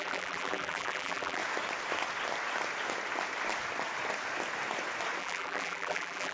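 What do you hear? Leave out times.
Sustained applause from a large audience, a dense even clapping that eases off gradually.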